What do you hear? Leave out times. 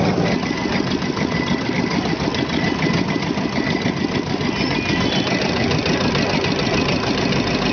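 Small stationary diesel engine running steadily with a fast, even knocking beat as it drives a sugarcane-crushing roller press.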